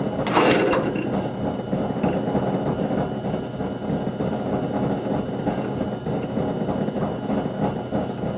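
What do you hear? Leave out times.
Craftex wood lathe running at reduced speed, spinning a spindle blank with square sections: a steady mechanical hum and whir.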